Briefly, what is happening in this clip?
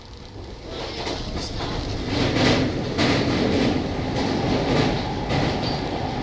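Tobu 50000 series electric train running at speed, heard from inside the passenger car: a steady rumble of wheels on rail with repeated clacks.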